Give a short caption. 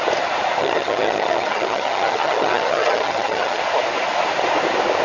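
Ocean surf breaking and washing over lava rocks at the shore: a steady wash of noise that swells and eases slightly.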